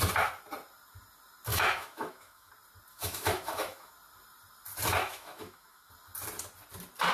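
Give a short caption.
Kitchen knife chopping green beans on a wooden chopping board.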